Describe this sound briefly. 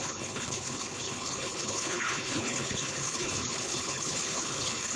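Diced onions frying in ghee in a nonstick pot, a soft steady sizzle as they are browned towards birista.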